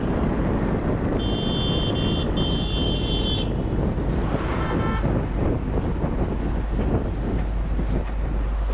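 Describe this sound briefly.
Suzuki Gixxer SF single-cylinder motorcycle riding at low speed through traffic, with steady wind and road rush on the rider's camera microphone.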